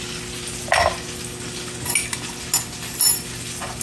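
Kitchen handling sounds from a small ceramic bowl and utensils on the counter: one sharp knock about a second in, then a few lighter clicks and knocks, over a faint steady hum.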